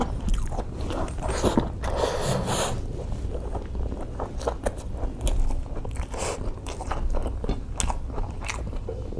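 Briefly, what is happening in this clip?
Close-miked chewing and biting of spicy mutton boti (large intestine) with khichdi, eaten by hand: a dense run of wet mouth clicks and smacks.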